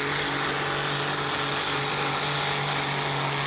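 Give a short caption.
Diesel pulling tractor's engine at full throttle, dragging a weight-transfer sled.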